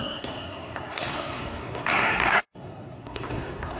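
Table tennis rally: a series of sharp clicks as the celluloid ball is struck by rubber-faced bats and bounces on the table. About two seconds in there is a louder noisy burst that cuts off abruptly.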